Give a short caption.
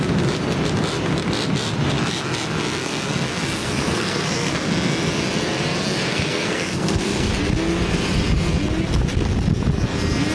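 A pack of ATVs and dirt bikes running together in the street, a steady mix of engines.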